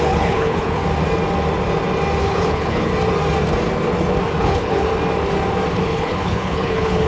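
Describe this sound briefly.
A 2005 Bobcat S250 skid steer's Kubota V3300 four-cylinder turbo diesel running steadily as the machine drives and turns with its loader arms raised, a steady whine over the engine note.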